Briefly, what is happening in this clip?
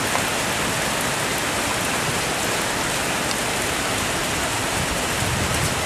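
Steady rain hissing through a thunderstorm.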